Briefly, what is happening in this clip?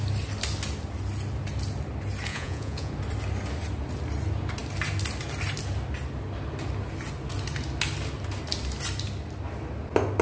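Rotary hammer drill boring into a concrete wall, drilling ports for pressure-injection packers to seal a leaking crack.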